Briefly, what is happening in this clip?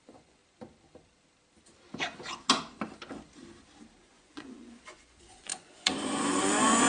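Metal knocks and clatter as a steel plate is set into a metal-cutting band saw's vise and clamped.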